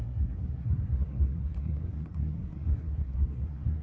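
Low, uneven rumble of room noise picked up by the microphones in a large hall, with a few faint clicks.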